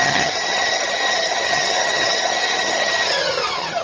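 Hand-held electric whisk (a blender motor with a wire whisk attachment) running steadily through cake batter in a plastic bowl, with a steady motor whine. About three seconds in it is switched off and the whine falls in pitch as the motor winds down to a stop near the end.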